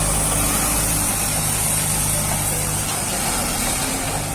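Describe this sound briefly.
Diesel engines of heavily loaded goods trucks running as the trucks pull slowly past one after another.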